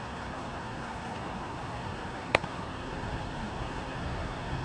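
Steady, even outdoor hiss with one sharp click about two and a half seconds in.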